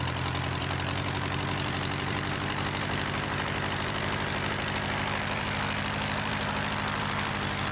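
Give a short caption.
Avid Flyer kit plane's engine idling, propeller turning, with small shifts in pitch a few times along the way.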